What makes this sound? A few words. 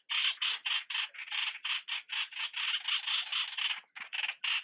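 bulbul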